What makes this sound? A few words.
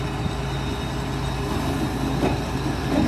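combine engine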